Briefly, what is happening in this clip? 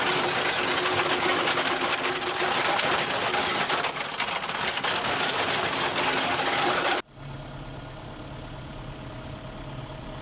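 Simex TFC 400 drum cutter head on an excavator milling tuff rock: a loud, steady grinding clatter of its pick teeth cutting stone.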